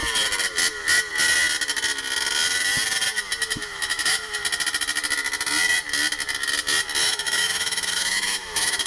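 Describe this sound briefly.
Dirt bike engine revved hard and unevenly, the revs rising and falling again and again as the bike is muscled up a steep rutted trail.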